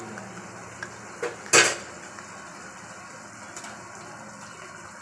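Kitchen utensils knocking against a steel cooking pot: a sharp clack at the start, two light knocks about a second in, and a louder clatter just under two seconds in. After that only a faint steady hiss.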